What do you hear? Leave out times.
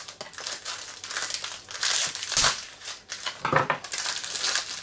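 Paper and thin plastic packing wrap crinkling and rustling as a small capsule-toy figure is unwrapped by hand, with a few sharper clicks and taps along the way.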